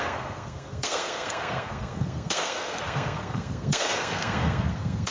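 A Ruger Single-Six .22 LR revolver fired four times, roughly one shot every second and a half, each crack trailing off into echo, with a lighter click about half a second after most shots.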